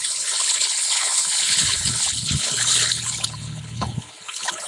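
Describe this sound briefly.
Cut murrel fish pieces being rinsed in a steel pot.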